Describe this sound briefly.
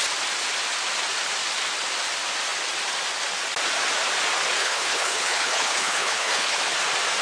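Water rushing and splashing as it falls over rocks in a small waterfall.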